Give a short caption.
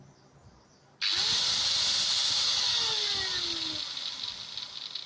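Angle grinder with no disc fitted, switched on for a test run after reassembly: its motor whirs up suddenly with a hiss from the brushes.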